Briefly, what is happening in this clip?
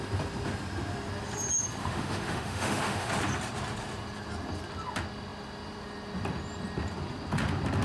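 Mercedes-Benz Econic bin lorry running, its Terberg OmniDEL bin lifts raising and tipping wheelie bins, with repeated knocks and bangs of plastic bins against the lift and body.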